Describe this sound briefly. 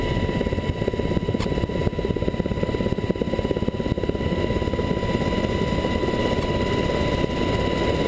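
Helicopter in flight heard from inside the cabin: steady rotor and turbine noise with a steady high whine.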